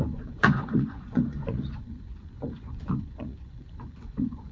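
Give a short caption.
Irregular knocks and clunks as fishing gear is handled on a small boat, some sharp and loud, over a low steady background.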